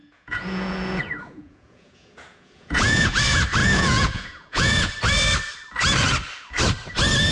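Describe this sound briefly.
GEPRC Cinelog35 cinewhoop's brushless motors and ducted props spinning up in about ten short whining bursts, the pitch rising and falling in each, while the downed drone lies on the floor.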